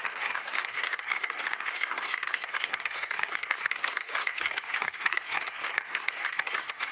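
Theatre audience applauding steadily, a dense even patter of many hands clapping.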